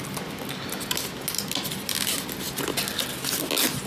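Plastic wrapping and styrofoam packaging crinkling and rustling as a boxed model train car is handled, in scattered crackles with a louder one near the end.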